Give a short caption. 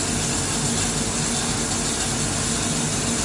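A HüllerHille NBH 170 machining center rough-boring a hole with an URMA roughing boring head on a CNMG turning insert, taking a cut of about 3 mm per side. Coolant sprays onto the cut with a steady hiss, and a steady machine hum runs under it.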